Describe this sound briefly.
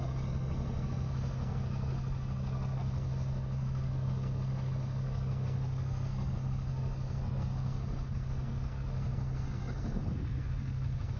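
Small boat's engine running steadily with a constant low hum.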